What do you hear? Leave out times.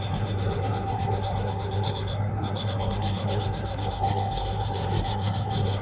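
Spyderco Endura's K390 steel blade being stroked quickly back and forth on a Venev F400 diamond sharpening stone, a faint, even, rhythmic scraping.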